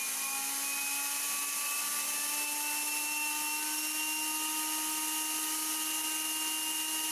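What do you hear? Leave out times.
Yeedi Mop Station Pro robot vacuum's suction fan running at Max Plus, its strongest setting.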